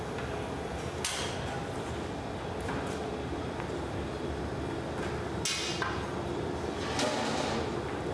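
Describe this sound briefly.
Steady roar of a glassblowing studio's gas-fired furnaces and burners, broken by scattered sharp knocks and clinks of metal tools.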